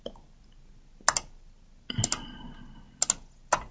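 Computer mouse clicks: a double click a little after one second, another about two seconds in, a third just past three seconds, then a single click.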